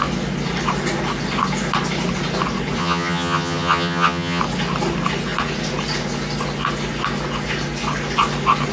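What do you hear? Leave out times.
Alcohol-wetted cotton swab scrubbing old rosin flux off a tiny circuit board: light scratchy rubbing with irregular small clicks, over a faint steady hum.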